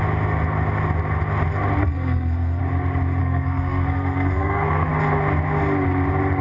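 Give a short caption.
Sea-Doo GTX jet ski engine running under way. Its pitch shifts up and down with the throttle.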